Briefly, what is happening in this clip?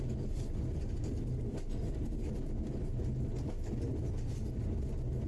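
A train running along the track, heard from the front of the train: a loud steady rumble with a few sharp clicks.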